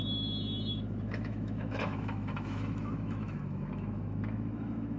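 Diesel engine of a JCB 3DX backhoe loader running steadily while it loads soil into a tractor trolley, with a high steady tone over the first second and a short clatter about two seconds in.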